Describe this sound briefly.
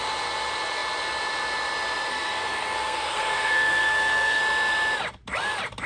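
Milwaukee M18 one-inch cordless impact wrench running with the trigger held, a steady high motor whine.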